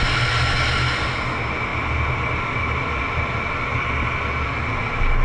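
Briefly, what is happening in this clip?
Studer S33 CNC grinder running, its grinding wheel working a steel gear under a flood of coolant.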